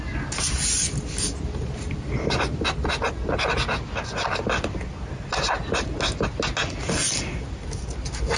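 A Namepen marker writing on sticker paper, faintly: a run of short, quick pen strokes, busiest from about two and a half seconds in until near the end.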